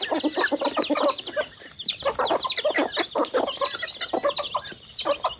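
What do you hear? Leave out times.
A flock of chickens clucking as they forage, in runs of quick, low clucks, with a steady high-pitched buzz behind.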